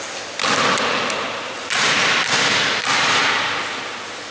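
A basketball bouncing on the wooden court floor of an echoing sports hall: four sharp thuds at uneven intervals, each ringing on in the hall's reverberation.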